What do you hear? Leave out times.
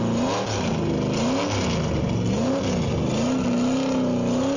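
Shelby GT350-style 1960s Ford Mustang fastback's V8 idling steadily.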